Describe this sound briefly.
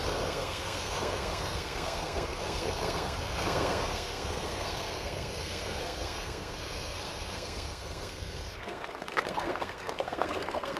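Sea surf and waves rushing steadily, the ambience changing character a few times.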